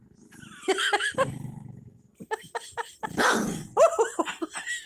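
Small dog growling low while guarding his bone, breaking into a few snarling barks: resource guarding.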